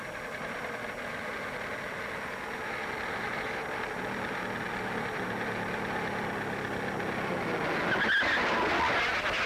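An early-1930s car approaches, its engine hum growing slowly louder. Near the end it brakes hard, with a loud skid of the tyres as it stops.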